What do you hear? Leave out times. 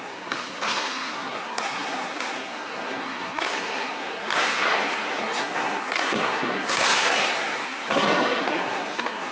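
Hockey skate blades scraping and carving on ice, mixed with sharp knocks of stick and puck and thuds of goalie pads, a dozen or so in irregular succession.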